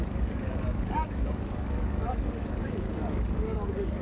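Candy floss machine running: a steady low mechanical hum, with faint voices over it.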